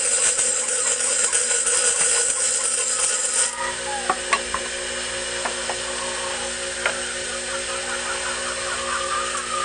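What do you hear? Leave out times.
Steel tari blade ground against a spinning grinding wheel: a hissing scrape over the steady hum of the grinder's motor.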